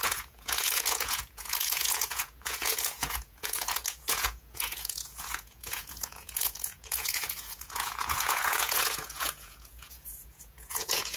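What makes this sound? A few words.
plastic packaging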